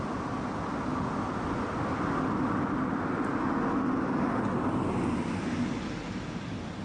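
A road vehicle passing, its steady noise swelling to a peak about four seconds in and then fading away.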